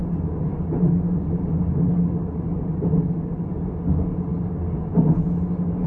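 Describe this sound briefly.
Running noise inside a moving Nuriro passenger train carriage.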